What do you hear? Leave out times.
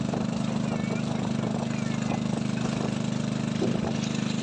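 Small boat engine running steadily at cruising speed while the boat is under way, a constant low drone.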